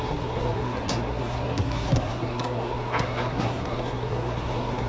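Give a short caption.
Steady low machine hum under a constant noise floor.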